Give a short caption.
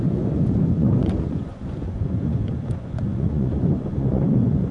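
Wind buffeting the microphone.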